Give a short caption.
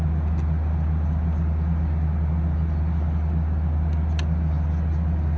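Steady airliner cabin drone with the engines running: a low hum with a hiss of rushing air over it. A few light clicks come through it.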